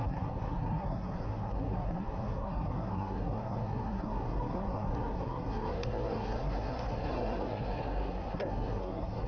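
Steady road and engine noise inside a car driving at highway speed, picked up by a dashcam, with two brief sharp clicks in the second half.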